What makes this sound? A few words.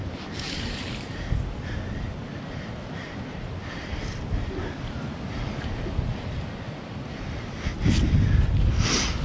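cordless drill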